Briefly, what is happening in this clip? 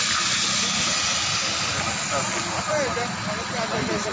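Roadside traffic noise: a car passing on the highway with a steady hiss of tyres and road noise, and people talking faintly in the background.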